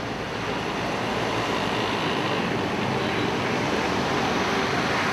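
Steady road traffic noise from a busy street, an even rush of passing vehicles.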